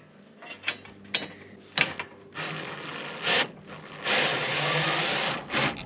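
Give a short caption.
Sharp metal clicks and knocks of tools being handled.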